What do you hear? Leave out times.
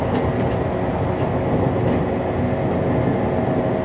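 JR Kyushu 303 series electric train heard from inside a motor car while running.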